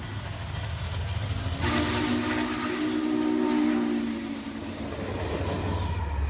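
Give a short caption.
Norfolk & Western 611, a 4-8-4 steam locomotive, blowing its chime whistle as it passes close by.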